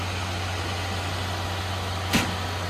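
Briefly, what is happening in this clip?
Steady low hum of a Tobu 500 series Revaty electric train standing at the platform, its onboard equipment running.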